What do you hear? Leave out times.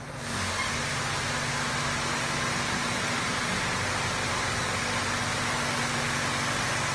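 SHUIFU touchless car-wash machine blasting high-pressure water over a car: a steady hiss of spray over a steady low hum.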